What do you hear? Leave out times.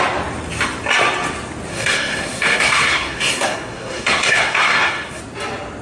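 Leftover ceramic tiles and tile offcuts clinking and clacking against each other as they are picked up off the floor and stacked into a bag and a box.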